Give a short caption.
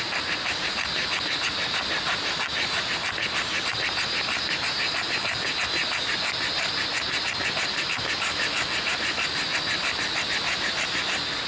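Knife blade scraped quickly along a split stick, shaving off fine wood curls for tinder.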